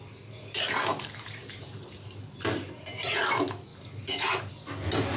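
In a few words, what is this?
spatula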